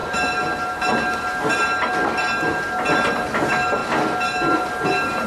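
A caboose rolling slowly along the track, shoved by a small 0-4-0T steam tank locomotive: a steady rumble with irregular knocks and clatter. A high ringing tone of several steady pitches runs through the whole sound.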